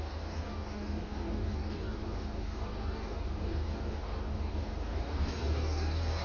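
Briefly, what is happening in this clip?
Scania K320UB city bus heard from inside the cabin while moving.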